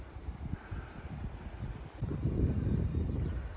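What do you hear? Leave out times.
Wind gusting on the microphone, rumbling unevenly.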